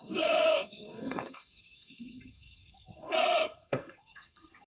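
An animal calling twice, each call about half a second long, the second about three seconds after the first.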